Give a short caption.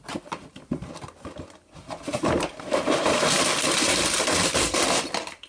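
Cardboard Lego set box being opened by hand.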